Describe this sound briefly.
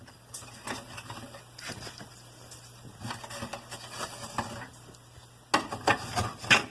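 Plastic infuser pitcher being handled: bursts of rapid clicking and knocking as thin apple slices are pressed down into its infuser chamber.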